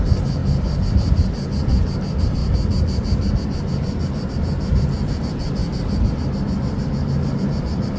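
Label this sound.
cicada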